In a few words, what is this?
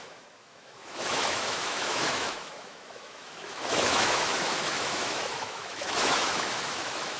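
water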